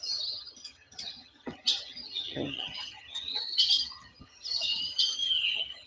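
Birdsong: a series of short chirps and whistled notes in separate phrases, some gliding down in pitch.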